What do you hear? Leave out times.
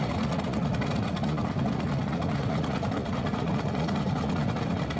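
North American B-25 Mitchell bomber's Wright R-2600 Twin Cyclone 14-cylinder radial engines running steadily at idle, freshly started.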